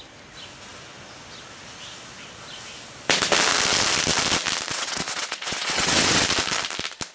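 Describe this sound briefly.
Sparklers fizzing with a steady hiss while birds chirp faintly.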